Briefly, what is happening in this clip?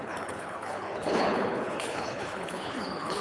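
Table tennis rally: the ball clicks off the rackets and the table again and again, each hit a short, sharp tick. Background voices chatter throughout.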